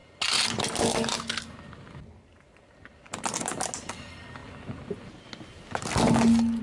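Plastic objects cracking and crunching under a car tyre as it rolls over them, in three separate bursts; the last is the loudest and carries a brief low tone.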